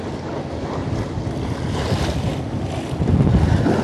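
Wind buffeting the microphone over sea water washing along a fishing boat's hull, swelling louder near the end.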